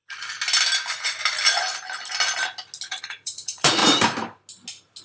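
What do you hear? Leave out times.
Crushed ice being scooped and shaken into a glass, a grainy crunching and rattling with glass clinks, in several bursts with short pauses.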